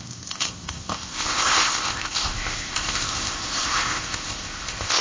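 Open wood fire crackling, with scattered small pops and one louder snap about five seconds in.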